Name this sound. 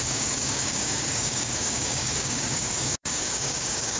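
hiss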